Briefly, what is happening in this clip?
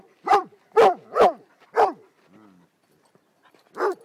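A dog barking in two runs.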